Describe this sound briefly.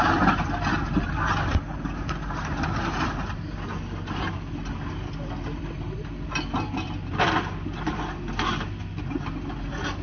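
Mini excavator's diesel engine running steadily, with repeated loud crashes and scrapes of corrugated sheet-metal siding and lumber as the structure is torn apart.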